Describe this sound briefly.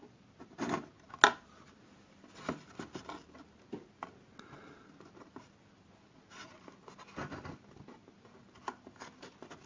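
Scattered light clicks, taps and scratches of small parts of a toy wooden ox wagon being handled and fitted by hand.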